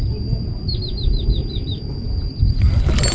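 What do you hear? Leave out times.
Spinning reel being cranked to retrieve a lure.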